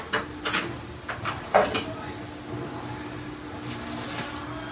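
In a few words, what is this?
objects handled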